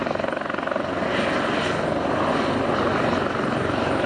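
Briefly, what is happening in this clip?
Airbus Helicopters H225's twin turboshaft engines and main rotor running steadily on the ground as the helicopter taxis. Loud and unbroken, with several steady tones held under the rotor and engine noise.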